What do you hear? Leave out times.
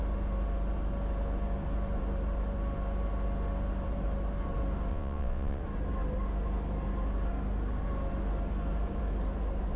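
John Deere X729's three-cylinder Yanmar diesel engine running steadily as heard from inside its closed cab while the tractor pushes snow, its pitch shifting a couple of times.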